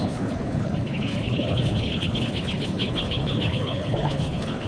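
Small wild animal calls: a few short high chirps at the start, then a rapid pulsed trill lasting about four seconds.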